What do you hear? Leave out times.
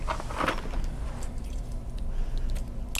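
Scissors snipping at the tape seal of a cardboard LEGO box while the box is handled: light scattered rustles and clicks.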